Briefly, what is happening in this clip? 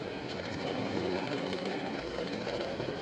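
Wind and road noise rushing past a camera on a Buell 1125R sport bike riding at speed.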